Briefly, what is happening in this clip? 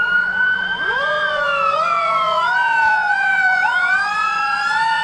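Several fire truck sirens sounding together. Wail sweeps rise and fall over and over, with bursts of fast yelp, over one long tone that falls slowly through the whole stretch.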